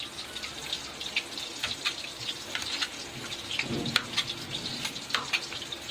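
Kitchen knife slicing a white radish into rounds over a plastic cutting board: irregular crisp cuts and taps of the blade. Underneath is a steady sizzle of fish frying in oil.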